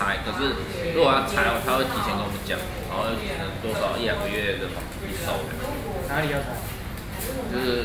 Lane, Section, Luósīfú Rd, Zhongzheng District - in the coffee shop
11 November 2012, 19:34